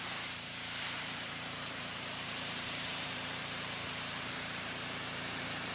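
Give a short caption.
Pressure washer spraying a steady hissing jet of water onto a truck and camper, with the washer's steady hum underneath.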